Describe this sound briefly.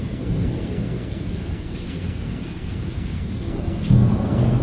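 Thunder rumbling and rolling over steady heavy rain.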